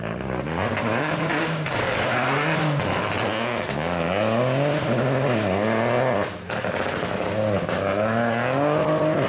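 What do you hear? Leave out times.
Peugeot 208 Rally4's turbocharged 1.2-litre three-cylinder engine driven hard, its revs climbing and falling back again and again as it is worked through tight turns, with tyres squealing in places. The engine briefly goes quieter a few times as the driver lifts off.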